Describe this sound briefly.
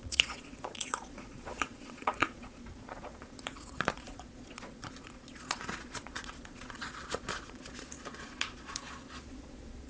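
Close-miked eating sounds: a person chewing a mouthful of whipped cream with Choco Pie pieces, with many short, sharp mouth clicks and smacks.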